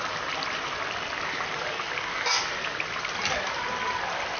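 Prawn curry bubbling at a steady boil in an iron karahi over a wood-fired clay stove, with a sharp click at the start and a louder one about two and a half seconds in.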